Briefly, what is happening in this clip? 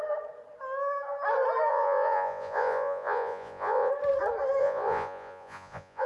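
Several redbone coonhounds baying and bawling on a mountain lion's trail, long wavering howls overlapping at different pitches.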